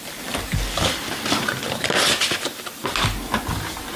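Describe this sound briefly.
Plastic wrapping on a sealed box of baseball card packs crinkling and tearing as the box is unwrapped, and its plastic-wrapped packs rustling as they are pulled out and stacked, in irregular crackles and rustles.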